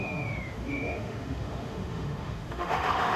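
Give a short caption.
A man's imitation hawk call, a high thin call in three parts.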